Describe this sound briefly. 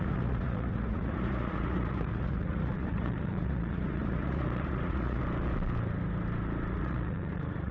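Kymco Maxxer 300 ATV's single-cylinder four-stroke engine running steadily under way on a dirt track.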